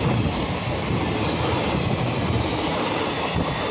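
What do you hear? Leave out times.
Passenger coaches of an Indian express train passing close by at speed: a loud, steady rush and rattle of wheels on the rails as coach after coach goes by.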